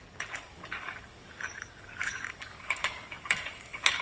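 Light metallic clicks and clinks from a harmonic balancer installer tool being worked on the crankshaft snout of an LS engine, with a quick cluster of sharper clicks near the end.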